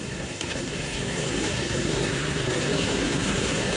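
Toro 53 commercial lawn mower's 5 HP Suzuki engine running steadily, getting louder from about a second in, with a couple of short knocks as the mower chews through brush and a small pine seedling.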